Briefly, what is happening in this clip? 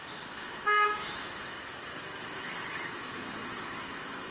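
Road traffic rolling over a railway level crossing.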